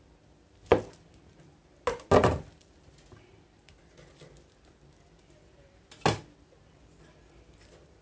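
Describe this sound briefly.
Kitchen knife slicing a banana on a plastic cutting board.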